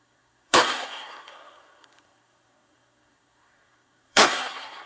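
Two 9mm Hi-Point pistol shots about three and a half seconds apart, each followed by an echo that dies away over about a second.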